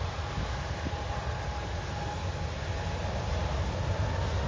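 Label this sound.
jet engine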